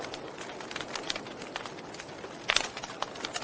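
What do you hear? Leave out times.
Wood fire crackling in a fireplace: a steady soft hiss with frequent small pops and a few sharper cracks.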